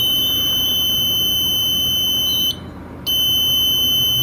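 Breadboard motion-alarm buzzer sounding a steady high-pitched tone, triggered by a PIR sensor detecting a hand waving over it. About two and a half seconds in it cuts out for half a second, then sounds again as motion is detected again.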